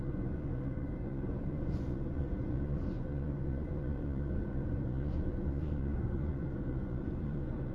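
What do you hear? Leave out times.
A vehicle engine idling, a steady low rumble that stays even throughout.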